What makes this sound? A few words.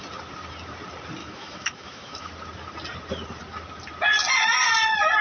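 rooster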